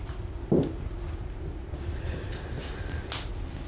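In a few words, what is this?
footsteps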